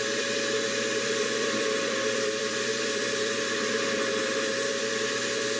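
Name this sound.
hair dryer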